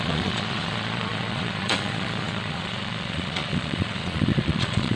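Diesel engine of a Willys Jeep replica built on a Daihatsu Taft Kebo base, idling steadily. As the fold-down windscreen is raised, there is a sharp click about two seconds in and a few knocks near the end.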